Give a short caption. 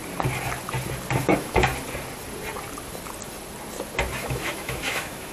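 Eating with the hands from a stainless-steel thali: fingers scraping up the last of the food from a steel compartment, with chewing and mouth smacks as scattered short clicks.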